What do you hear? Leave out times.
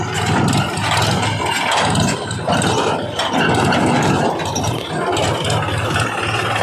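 Powertrac 434 DS Plus tractor's three-cylinder diesel engine running as it pulls a tipping trolley over rough dirt, with many short clicks and rattles.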